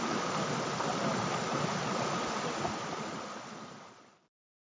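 River water rushing steadily over rocks and small rapids, fading away over the last second or so before cutting off.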